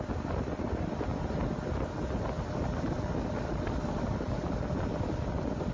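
Wind buffeting the phone's microphone on a bass boat running at speed, with the boat's motor and water noise underneath, loud and steady.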